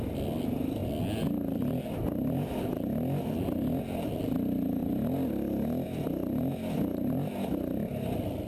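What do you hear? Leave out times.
Dirt bike engine running hard on a sandy trail, its pitch rising and falling as the throttle is worked on and off.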